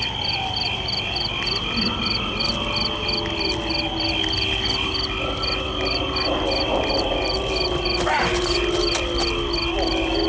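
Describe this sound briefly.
Night ambience of chirping crickets and croaking frogs.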